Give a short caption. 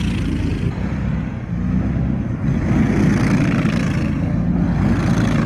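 Engine of a six-wheeled amphibious ATV running as it drives across snow. The engine note wavers and shifts in pitch, over a steady hiss.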